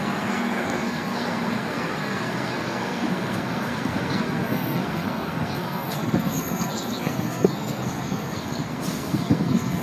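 Steady downtown traffic noise, with a few soft knocks near the end.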